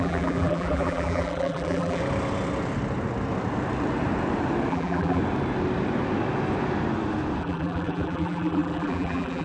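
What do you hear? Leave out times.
Busy city street traffic: a steady din of passing cars, motorbikes and auto-rickshaws, with a few short horn toots.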